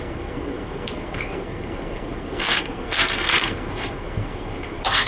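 Kitchen knife trimming the root and top off a whole roasted onion on a cutting board: a few short scraping cuts about two and a half to four seconds in, and a couple more sharp scrapes near the end.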